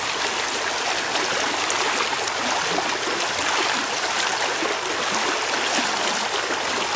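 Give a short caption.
Steady, even rushing hiss of outdoor lakeside ambience.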